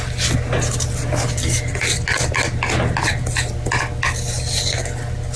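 Scattered small clicks and taps of plastic paint bottles and cups being handled, a cluster of sharper clicks in the middle, over a steady low hum.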